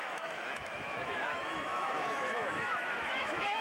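Football stadium crowd: many voices talking and calling out at once, growing a little louder toward the end.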